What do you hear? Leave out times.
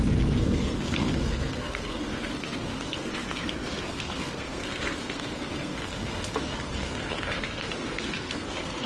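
Steady rain falling, a dense hiss of drops pattering on surfaces.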